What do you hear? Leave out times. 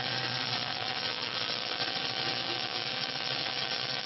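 Walinga UltraVeyor pneumatic grain conveyor, driven by a 50 hp motor, running steadily under load while conveying seed grain: a loud, constant hum with a dense rushing hiss of air and grain.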